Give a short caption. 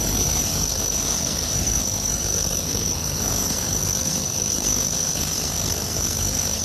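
Convair 580's Allison turboprop engines running as the aircraft taxis: a steady high turbine whine over a low propeller drone.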